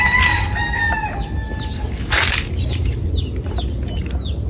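A rooster crows, its long held call trailing off over the first two seconds. About two and a half seconds in comes one short, loud rustling burst, then small birds chirp faintly.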